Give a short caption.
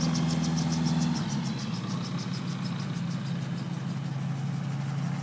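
Autogyro's engine and propeller running in flight, growing louder as it approaches, with a rapid even beat.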